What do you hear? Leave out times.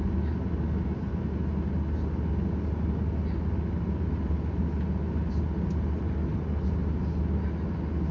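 Steady cabin noise inside a Boeing 737-800 airliner: the even drone of its CFM56 engines over a low rumble, unchanging throughout, with a few faint ticks.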